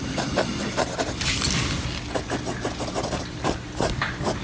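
Pencil scratching on paper in short, irregular strokes as shadows are shaded into a drawing; faint.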